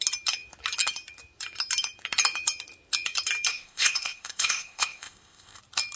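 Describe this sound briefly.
Many wooden toothpicks held in gloved fingers rapidly tapping an empty large glass beer stein: a dense flurry of light clinks, with the glass ringing a clear high note under them. The tapping stops briefly a few times.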